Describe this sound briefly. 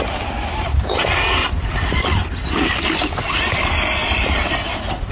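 Traxxas TRX-4 Defender RC crawler's electric motor and gearbox whining in short, uneven bursts as it drives over rock, with scattered clicks and scrapes from the tyres and chassis on the stone.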